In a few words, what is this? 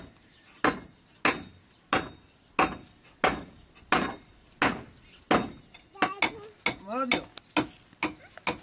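hammer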